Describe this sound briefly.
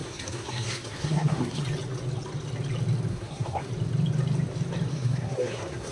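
Water pouring and splashing steadily into a planted aquarium as it is refilled after a water change, with small drips and splashes.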